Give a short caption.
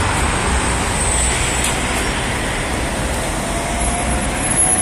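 City street traffic: cars and other road vehicles running and passing in a steady rumble.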